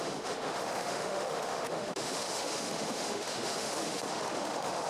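Strong, gusty storm wind rushing over the microphone, with wind-driven waves churning on the lake. There is a brief drop about two seconds in, after which the noise carries more hiss.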